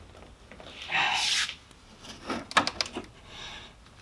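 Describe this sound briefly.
Scattered metallic clicks and knocks of a spanner being worked onto the belt tensioner bolt in a cramped engine bay.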